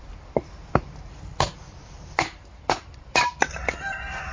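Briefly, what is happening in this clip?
Hand-forged stainless steel hatchet splitting seasoned, dry beech into kindling on a wooden stump.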